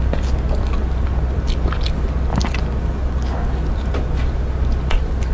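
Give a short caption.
A person chewing soft matcha sponge cake with cream, with scattered wet mouth clicks and smacks. A steady low hum sits underneath.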